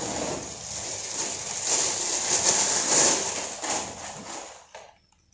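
Plastic packaging crinkling and rustling as it is handled and opened, a continuous crackle that starts abruptly, grows louder in the middle and dies away about four and a half seconds in.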